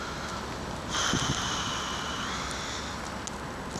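City street traffic noise: a hiss carrying a high, steady whine rises about a second in and lasts about two seconds, and a single sharp click follows shortly after.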